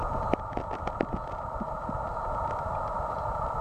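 Outdoor ambience: a steady midrange hum with a rumble of wind on the microphone, and a few light clicks in the first second and a half.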